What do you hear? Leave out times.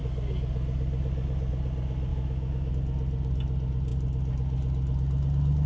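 Range Rover Sport's supercharged 5.0-litre V8 running under load as the SUV drives past close by and climbs away up a slight incline.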